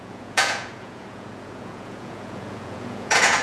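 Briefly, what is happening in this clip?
Small glass seasoning dishes and a metal spoon clinking against a tray and a bowl as seasonings are added: a few separate clinks.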